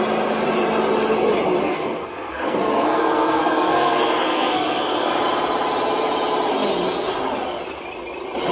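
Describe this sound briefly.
Radio-controlled 6x6 dump truck's electric drive motor and gearbox whining as it drives through sand.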